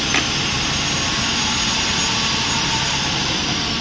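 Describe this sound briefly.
A high-speed electric motor running steadily with a high whine.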